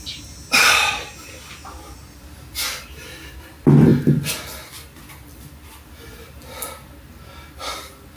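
A man breathing hard and panting after kettlebell swings, with a sharp gasping exhale about half a second in. About three and a half seconds in comes a heavy low thud, then a softer second one, as a 100-pound kettlebell is set down on a concrete floor.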